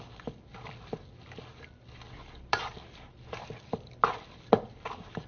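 A hand kneading and squeezing sticky seitan dough of vital wheat gluten in a stainless steel mixing bowl: irregular squelches and soft knocks against the bowl, about one or two a second.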